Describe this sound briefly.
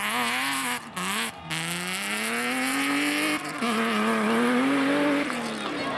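Rally cars driven flat out on a loose-surface stage, one after another, engines revving hard, with the pitch climbing through the gears and dropping as the drivers lift for corners. There are several abrupt breaks where the sound jumps from one car to the next.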